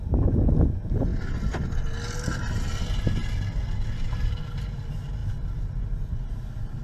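Car driving off slowly, heard from inside the cabin: a steady low rumble of engine and tyres, with a brief rush of hiss about one and a half to three and a half seconds in.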